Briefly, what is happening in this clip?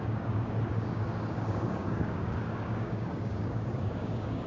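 City street traffic.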